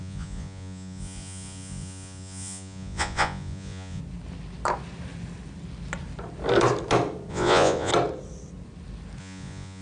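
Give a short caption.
Small clicks and taps of brass cartridge cases and the scale's metal powder pan being handled on a reloading bench.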